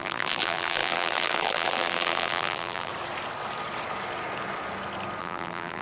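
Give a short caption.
Water splashing as a dog plunges in and paddles out after a floating stick.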